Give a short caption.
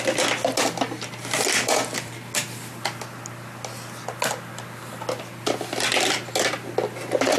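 Plastic shape-sorter blocks and lid clattering and knocking as a baby handles them: irregular clicks and short rattles.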